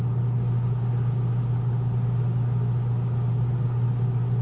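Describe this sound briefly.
Steady low background hum at one constant pitch, with a faint hiss above it.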